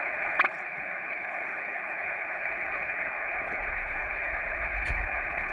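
Portable ham radio receiver hissing steadily through its speaker on an empty frequency, with one brief sharp blip just under half a second in; the channel is clear, with no station answering.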